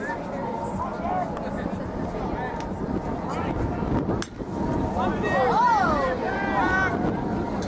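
Wind rumbling on the microphone under spectators' voices at a baseball game, with a single sharp crack from home plate about four seconds in as the pitch arrives, followed by loud shouts from the crowd.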